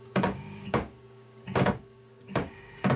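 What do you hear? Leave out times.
AC servo motor with a timing-belt pulley making quick short moves, each start and stop a sharp clunk, at a high acceleration setting.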